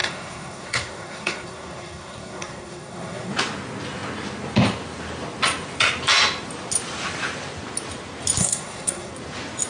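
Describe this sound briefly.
A sheet of paper being folded and creased by hand: irregular sharp crinkles and snaps.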